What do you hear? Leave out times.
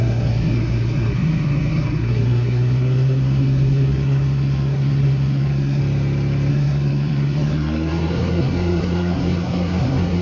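Polaris Sportsman 550 EFI ATV's single-cylinder engine running under load while riding a muddy trail in two-wheel drive, its revs rising and falling several times.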